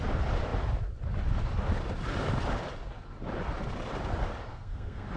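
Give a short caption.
Skis hissing over snow while skiing downhill.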